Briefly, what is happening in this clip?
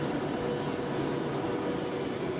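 Virgin Trains Class 390 Pendolino electric train standing at the platform, its onboard equipment giving a steady loud hum with several held tones.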